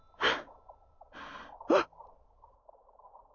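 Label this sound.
gasp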